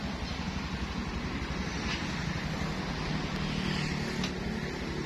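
An engine idling steadily with an even low throb, and a couple of faint clicks.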